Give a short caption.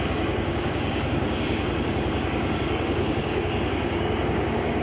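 Boeing 737 jet airliner taxiing, its two jet engines running steadily at low taxi power.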